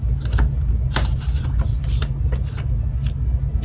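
Paper game cards being handled: the player cards being leafed through and laid down on the board, a scatter of light rustles and soft clicks with one sharper tap about a second in, over a faint low hum.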